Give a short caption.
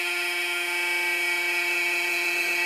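Electric air compressor running, a steady buzzing hum at one unchanging pitch.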